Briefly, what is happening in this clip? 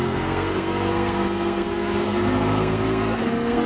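Sport motorcycle engine heard from on board, rising in pitch as it pulls up through the revs under acceleration.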